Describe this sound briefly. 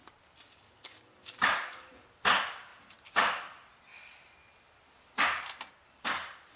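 Woman doing a set of pull-ups on a wooden backyard pull-up frame.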